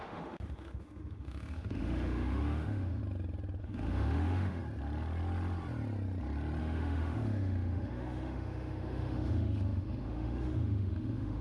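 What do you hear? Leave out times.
ATV engine running under throttle, its pitch rising and falling again and again as it revs up and eases off.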